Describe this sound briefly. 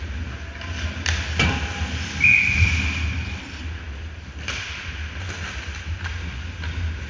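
Ice hockey play on an indoor rink.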